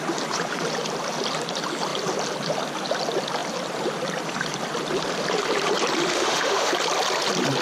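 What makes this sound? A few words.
stream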